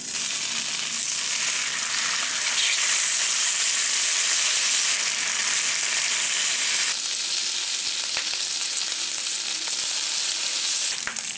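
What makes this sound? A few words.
frying bacon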